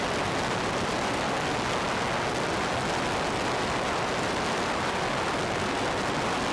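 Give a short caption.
Steady rushing wind noise on a camera mounted in a flying electric RC model plane (Durafly T-28), mixed with the running hum of its electric motor and propeller.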